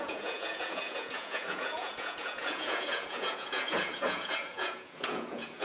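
Irregular light metallic clicks, knocks and scraping of hand work on an electric motor's cast stator housing, a flat steel blade being worked in the stator slots.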